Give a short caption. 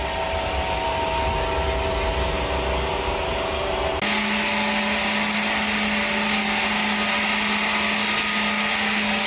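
Motor-driven wood saw running steadily with a hum and whir.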